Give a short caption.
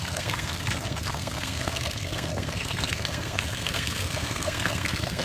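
Pond water pouring steadily through a narrow mud channel into a woven basket of fish.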